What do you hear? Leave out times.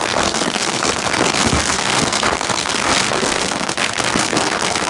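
Ground fireworks and firecrackers going off: a dense, continuous rapid crackling and popping that stays loud and even throughout.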